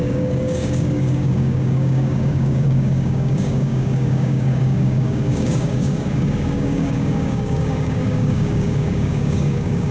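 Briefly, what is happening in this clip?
Inside a moving Trolza-5265 Megapolis trolleybus.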